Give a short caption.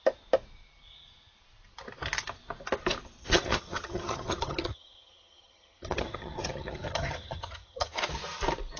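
A die-cutting machine rolling a plate sandwich of metal letter dies and thick watercolour paper through its rollers, with irregular clicking and clattering of the plates and paper being handled.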